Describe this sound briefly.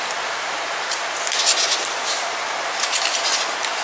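Light, scattered clicks and brief rustles of paper and cardstock pieces being handled and pressed into place on a desk.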